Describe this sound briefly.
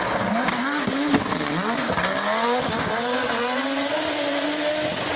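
Race car engine revving up and down through quick gear changes.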